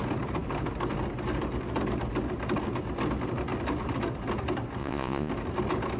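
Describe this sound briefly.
Heavy rain falling steadily, with many small irregular ticks of drops striking close by.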